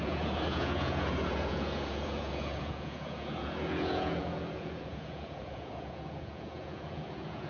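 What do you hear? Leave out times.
Engine running steadily.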